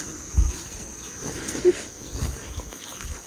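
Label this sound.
insects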